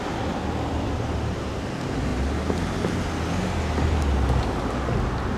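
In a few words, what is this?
truck engine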